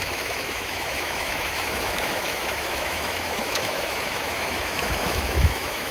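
Steady splashing and churning of a shoal of farmed pond fish thrashing at the surface in a feeding frenzy, with a short dull bump about five and a half seconds in.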